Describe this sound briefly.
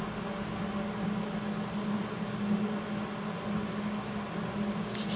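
Steady machine hum throughout, with a few brief scratchy clicks and scrapes of small plastic parts being handled.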